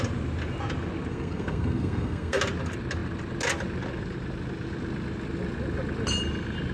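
Tractor engine running steadily as the tractor rolls on solid steel wheels with toothed rims. A few light clicks come near the start, two louder sharp knocks about two and a half and three and a half seconds in, and another click near the end.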